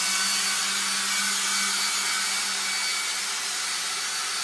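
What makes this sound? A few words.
hair dryer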